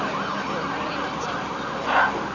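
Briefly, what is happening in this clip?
Emergency vehicle siren.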